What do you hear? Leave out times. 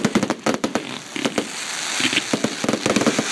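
Aerial fireworks display finale.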